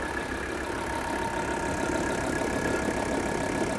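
Mercedes W123 300 turbo diesel's five-cylinder engine idling steadily, with a steady high whine, while it runs on diesel purge cleaner fed through the injection pump.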